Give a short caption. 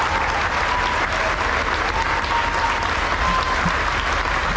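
Audience applauding steadily after a graduate's name is called.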